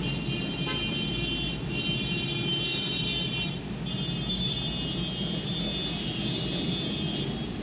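Heavy road-traffic noise from cars and a motorcycle idling and creeping close by in a jam: a steady low engine rumble, with a high steady whine over it in two stretches that breaks briefly about halfway through.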